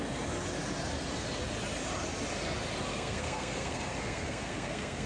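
Zipline trolley whirring along a steel cable, its high whine falling slowly in pitch as the rider passes, over steady outdoor noise and voices.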